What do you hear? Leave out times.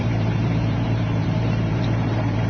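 Boat engine running steadily at cruising speed: a constant low hum with a fine, even pulse, with water noise from the boat's passage.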